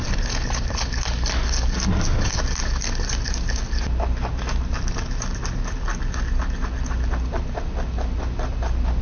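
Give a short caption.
Domestic rabbit munching leafy greens from a bowl.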